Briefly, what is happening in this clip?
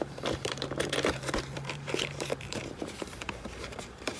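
Clear plastic doll packaging, an Azone Pure Neemo box and its plastic insert, crinkling and crackling as it is opened by hand, with scattered sharp snaps.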